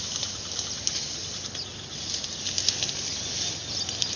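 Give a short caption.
Outdoor ambience of steady high-pitched insect chirring.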